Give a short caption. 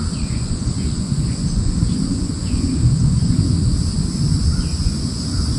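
A steady, high insect drone of cicadas and other summer insects, over a low rumble.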